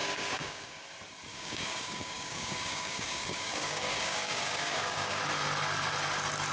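Multi-spindle drilling machine for chair-leg joints running, its drill bits boring into wood. The noise drops for about a second near the start, with a click on either side, then runs steadily with a low hum.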